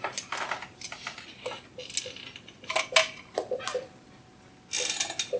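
Scattered sharp clicks and knocks of handling, then near the end a dry-erase marker stroking across a whiteboard.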